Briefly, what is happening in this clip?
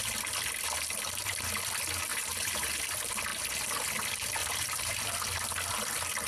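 Water spilling steadily over the rim of an overfull tub and splashing onto a wet floor, with small ticks and scrapes from a knife peeling cassava roots.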